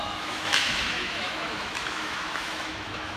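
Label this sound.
hockey stick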